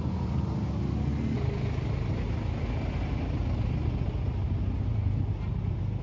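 Road traffic: the steady low engine rumble of a heavy truck running close by.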